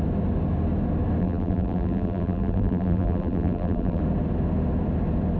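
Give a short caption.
Small airplane's engine and propeller running with a steady, unchanging drone, heard from inside the cabin.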